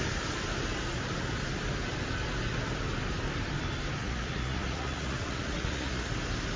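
Steady street traffic noise: a continuous low rumble of passing vehicles with no single event standing out.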